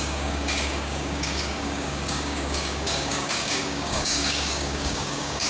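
Eating sounds at a table: a few short clinks and scrapes of chopsticks and a spoon against china bowls, over a steady low hum of the room.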